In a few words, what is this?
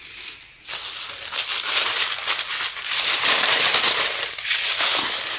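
paper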